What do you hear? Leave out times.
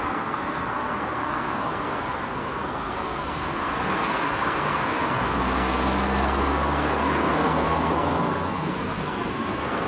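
Busy city road traffic, a steady wash of passing cars, vans and buses.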